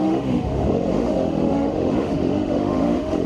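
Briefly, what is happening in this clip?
2018 Yamaha WR250F's single-cylinder four-stroke engine being ridden hard, its revs rising and falling constantly with the throttle.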